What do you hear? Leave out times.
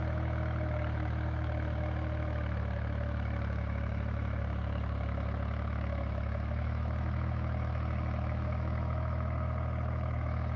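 Swaraj tractor's diesel engine running steadily under load as it pulls a cultivator on cage wheels through a flooded, muddy field.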